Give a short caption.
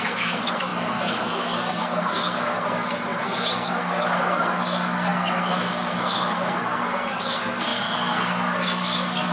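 Wild birds chirping and calling in short, scattered notes, over a steady low hum and a background hiss.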